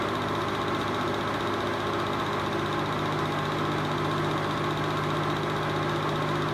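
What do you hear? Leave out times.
Home-movie film projector running: a loud, steady mechanical whir and hum that does not change.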